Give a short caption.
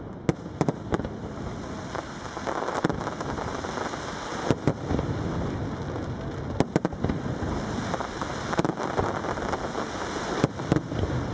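Aerial fireworks display.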